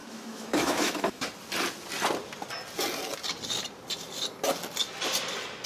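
A bricklayer's hammer knocks sharply on a brick a couple of times near the start, trimming it. Then a steel jointing tool scrapes and presses wet mortar into the joints under the bricks, giving irregular scrapes and clicks of metal on brick and mortar.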